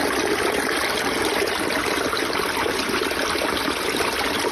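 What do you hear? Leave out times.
Spring water running off moss in thin streams and splashing onto wet stones in a shallow pool, a steady trickling and splashing.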